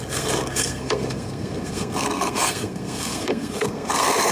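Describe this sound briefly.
Plastic toy excavator bucket scraping and digging in sand, moved by hand: a string of short scrapes and plastic clicks.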